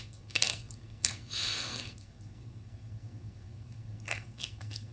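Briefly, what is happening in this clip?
Capuchin monkey crunching and chewing hard monkey biscuits.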